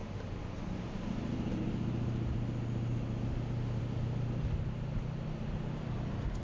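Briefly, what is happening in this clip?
Wind rushing over the microphone of a moving bicycle, with a steady low hum from a car driving just ahead.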